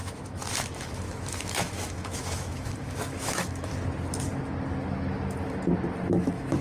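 Plastic bubble-wrap packaging crinkling in short rustles as it is handled, then a few dull knocks near the end as coiled battery cables are lifted out of a cardboard box.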